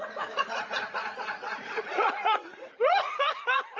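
Laughter in quick repeated bursts, growing loud about two seconds in, over a mix of voices.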